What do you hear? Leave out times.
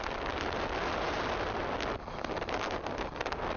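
Wind rushing over the microphone on a Honda CB125R motorcycle at motorway speed: a steady roar with constant crackling buffets, the small single-cylinder engine's drone faint beneath it.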